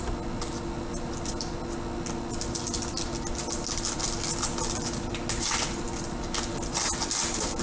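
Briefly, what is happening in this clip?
Foil wrapper of a 2013 Prizm baseball card pack crinkling in the hands.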